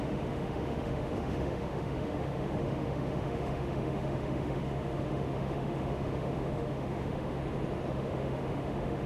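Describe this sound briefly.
Steady engine drone and tyre and road noise heard inside a truck's cab at highway speed.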